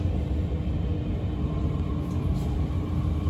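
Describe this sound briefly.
Shenzhen Metro Line 10 train heard from inside the carriage as it pulls into a station: a steady low rumble of wheels on rail.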